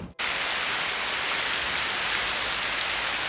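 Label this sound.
rain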